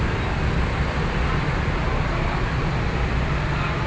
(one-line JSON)
{"title": "Shengping St.Yilan City - Walking in traditional markets", "date": "2014-07-05 09:07:00", "description": "Walking in traditional markets, Traffic Sound, Hot weather\nSony PCM D50+ Soundman OKM II", "latitude": "24.75", "longitude": "121.75", "altitude": "17", "timezone": "Asia/Taipei"}